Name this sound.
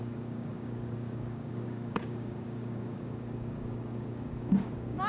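human voice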